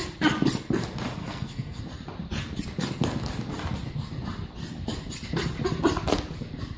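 Petit Brabançon, a small dog, barking and growling in repeated short agitated bursts, its reaction to fake fart noises.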